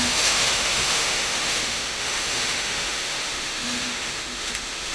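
Dry fallen leaves rustling and crunching under a deer carcass being dragged and the footsteps of the man dragging it, loudest at first and fading as he moves away.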